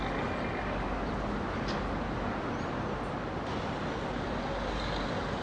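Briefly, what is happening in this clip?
Steady rumble of city traffic.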